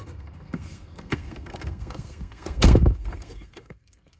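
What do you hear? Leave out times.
Keys jangling and clicks of a pickup truck's door and handle as someone gets into the cab.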